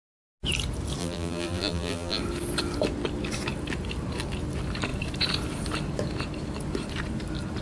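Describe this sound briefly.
Close-miked chewing of roast lamb leg meat: soft, wet mouth sounds with many small scattered clicks.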